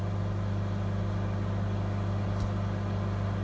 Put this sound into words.
microwave oven hum